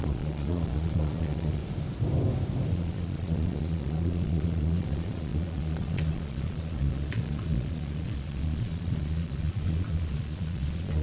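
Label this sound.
thunder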